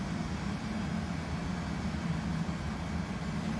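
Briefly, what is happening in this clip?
Steady low roar of a glassblowing studio's gas burners, with a hand torch in use on the hot glass.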